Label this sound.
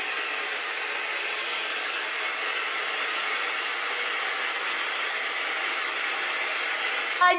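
shower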